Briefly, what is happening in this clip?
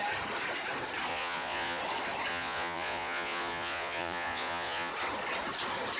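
Several power looms running together: a loud, steady, dense mechanical clatter.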